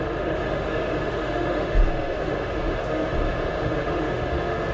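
Steady mechanical running noise, with a single thump about two seconds in.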